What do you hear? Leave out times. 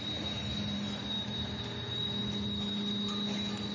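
RB90 portable line boring machine running a facing cut on a steel flange.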